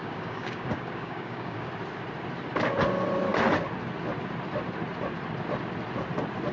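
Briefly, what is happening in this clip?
Steady background noise throughout.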